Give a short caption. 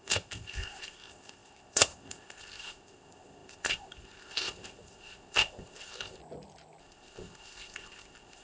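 Hands squishing, stretching and kneading a large mass of glossy slime in a glass dish, making irregular sticky clicks and wet pops.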